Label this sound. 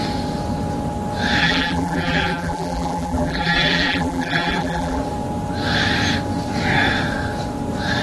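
breathing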